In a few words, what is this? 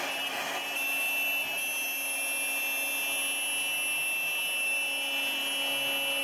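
CNC router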